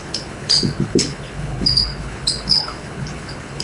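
Dry-erase marker writing on a whiteboard: faint, short squeaks of the felt tip, about a dozen at irregular spacing, with soft taps as the tip meets the board.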